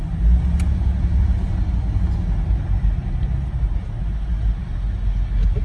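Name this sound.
car interior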